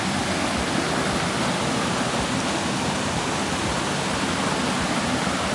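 Small waterfall pouring over a concrete weir into a pool: a steady, loud rush of falling water.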